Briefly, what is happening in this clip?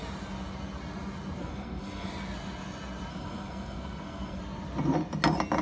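Steady low hum of a running handheld fiber laser welding machine.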